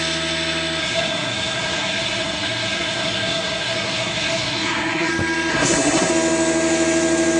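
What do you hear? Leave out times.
Holzmann HOB 400V motor and its faulty gearbox running with a steady whine of several tones.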